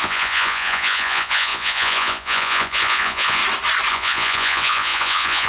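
Cat digging in a plastic litter box, its paws raking through rod-shaped litter pellets and scraping the tray bottom in a run of quick, repeated scratchy strokes.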